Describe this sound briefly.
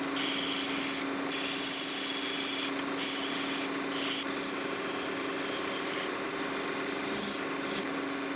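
Wood lathe running with a steady motor hum while a skew chisel cuts a spinning apple wood blank, making a loud hiss of shaving wood. The hiss breaks off for a moment several times as the tool lifts off the wood.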